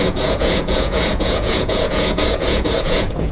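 Steel chip carving knife blade stroked quickly back and forth on 400-grit sandpaper laid on a glass tile, giving an even rhythm of scraping strokes, about four or five a second, that stops about three seconds in. The edge is held at a 10-degree angle to raise a burr.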